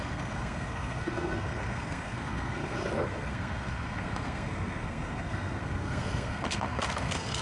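Steady low rumbling background noise, with a short high-pitched sound right at the start and a quick cluster of sharp clicks near the end as small fishing tackle is handled close to the microphone.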